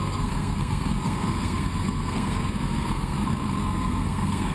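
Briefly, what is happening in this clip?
Cessna 172's piston engine and propeller droning steadily in flight on approach to land.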